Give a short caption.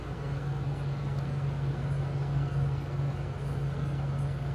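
Aquarium pump humming steadily, with an even hiss of water and bubbles.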